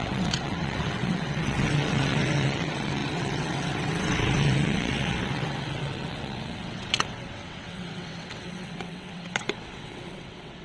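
A motor vehicle engine running close by, swelling to its loudest about four and a half seconds in and then fading away, with a few sharp clicks later on, two of them close together near the end.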